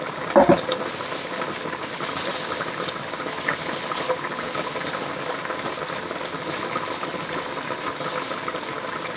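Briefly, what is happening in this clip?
Chicken giblet and chayote soup bubbling at a full, vigorous boil in a pot, a steady bubbling hiss.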